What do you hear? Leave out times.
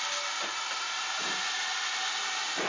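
Steam locomotive pulling away with a train: a loud hiss of steam.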